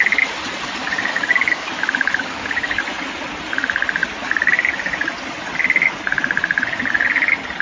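A chorus of frogs calling: more than a dozen short trills of rapid pulses, with several frogs overlapping and answering one another at two slightly different pitches.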